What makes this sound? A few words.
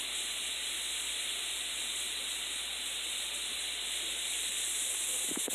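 bath bomb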